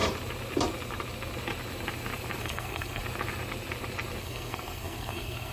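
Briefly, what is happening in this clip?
Soup at a rolling boil in a stainless steel pan: steady bubbling with many small pops and crackles over a low hum.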